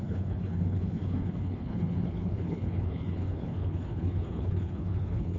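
NJ Transit train of multilevel coaches hauled by an ALP-45DP dual-power locomotive, with a steady low engine drone and a faint high whine over it.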